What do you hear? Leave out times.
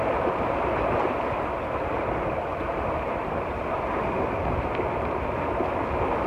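Steady rush of water along a sailing yacht's hull and wind, as the boat moves under sail.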